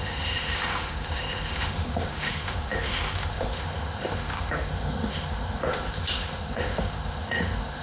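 Spoon tapping and scraping on a ceramic plate as frozen mixed vegetables are pushed off it into a pot of boiling water: light, scattered clicks at irregular intervals over a faint low rumble.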